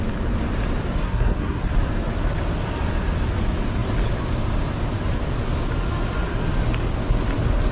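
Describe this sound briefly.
Wind buffeting the microphone: a steady low rumble that rises and falls.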